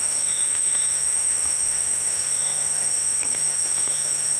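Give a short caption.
Steady high-pitched outdoor drone over a stream-like hiss, with a few sharp clicks as snail shells are set onto a wicker basket of crabs.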